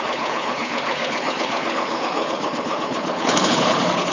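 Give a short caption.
A Royal Enfield Classic Signals 350's single-cylinder engine idling through its stock silencer with an even beat.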